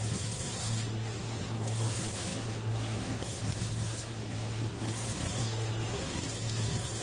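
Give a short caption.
Wire-feed (MIG) welding arc crackling and hissing steadily as a long weld is run on heavy steel plate, over a steady low hum.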